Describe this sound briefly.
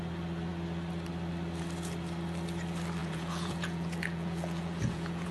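A small dog chewing food.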